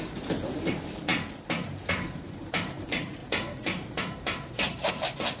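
Domestic pigeons flapping their wings as they take off and land: a quick, irregular series of sharp wing claps and flutters, two or three a second, with low cooing underneath.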